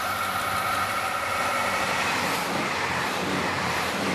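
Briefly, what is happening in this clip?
JR Hokkaido KiHa 283 series limited-express diesel multiple unit passing close by at speed, its diesel engines running.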